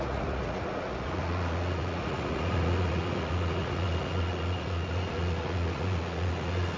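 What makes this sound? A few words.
truck engine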